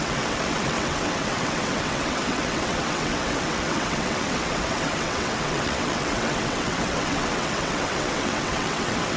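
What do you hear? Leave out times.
Steady, even rushing hiss that stays the same throughout.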